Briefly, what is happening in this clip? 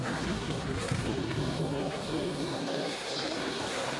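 Skateboard wheels rolling over rough asphalt, a steady gritty rumble, with a few sharp clacks of the board.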